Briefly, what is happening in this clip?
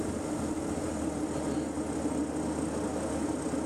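Twin turboprop engines running at a steady drone, heard inside the cockpit, with a strong low hum under an even midrange tone. The right engine is being taken through a propeller-feathering test.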